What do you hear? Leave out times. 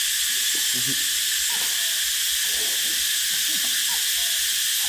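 Cicadas droning in a steady, high, unbroken chorus.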